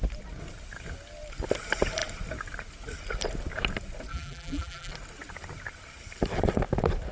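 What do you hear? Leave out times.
GoPro camera in its waterproof housing dipped into the sea.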